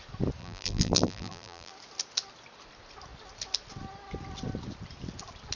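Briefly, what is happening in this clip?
A hen's flight feathers being clipped with scissors.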